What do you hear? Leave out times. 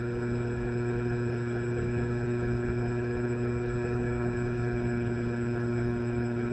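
Hobbyking Cloud Surfer's electric motor and APC 8x4 pusher propeller running at a steady cruise throttle, heard from the onboard camera as a continuous hum with slight wobbles in pitch.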